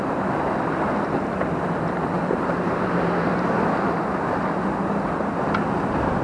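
Steady wash of wind and breaking waves around a small boat, with a faint low hum underneath.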